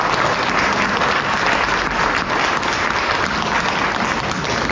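Congregation applauding: many people clapping together in a steady, dense patter.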